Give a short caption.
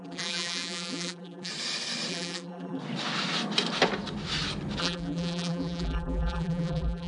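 Aerosol brake cleaner hissing out of the can in about four bursts onto a drum-brake backing plate.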